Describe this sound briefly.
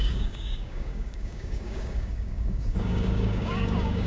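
Low rumble of a car ride heard from inside a taxi cab.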